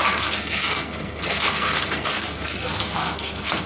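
Aluminium foil being crumpled and crinkled by gloved hands, an irregular crackling rustle.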